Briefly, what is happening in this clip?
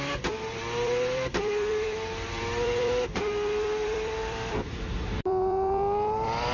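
A turbocharged four-rotor peripheral-port rotary engine in a 1993 Mazda RX-7 accelerating hard. Its note climbs in pitch, broken by a series of quick gear changes.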